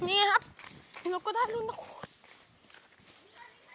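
Two loud, high-pitched shouts, the first about a quarter second in and a wavering one around one and a half seconds in, over footsteps crunching and rustling through dry palm fronds and leaves as someone runs.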